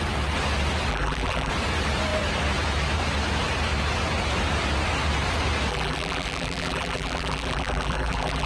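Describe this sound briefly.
Steady rain falling on a corrugated tin roof, an even hiss with a low rumble underneath.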